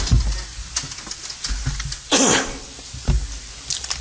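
A single loud cough about two and a half seconds in, with a few faint knocks and low room rumble around it.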